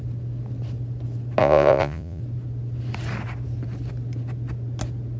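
Rubber loom bands and a plastic loom hook handled close to the microphone, scratching and rubbing in two short bursts, with a few faint clicks, over a steady low hum.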